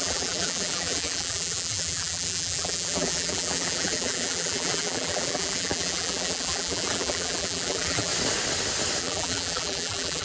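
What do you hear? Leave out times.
Small rocket motor firing on a static thrust-test stand.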